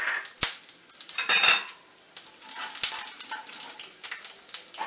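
Carom seeds and asafoetida sizzling and crackling in hot mustard oil in a kadhai, while a spatula stirs and scrapes the pan. There is a louder clatter about one and a half seconds in.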